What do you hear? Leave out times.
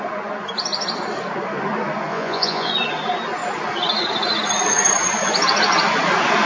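European goldfinch calling.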